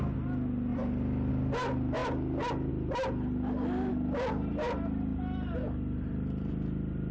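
A dog barks six times in short pairs, between about one and a half and four and a half seconds in, over the steady running of a riding lawn mower's engine.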